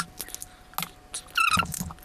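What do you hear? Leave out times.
Cooked snow crab leg shell being cracked and peeled apart by hand: a run of small sharp cracks and snaps with a few quick squeaks of shell rubbing on shell.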